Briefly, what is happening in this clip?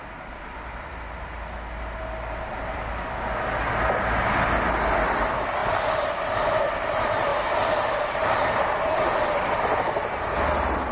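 Diesel freight locomotives running as they approach: a Class 59 hauling a loaded stone train and a Class 66, both with EMD two-stroke diesel engines, under a steady low rumble.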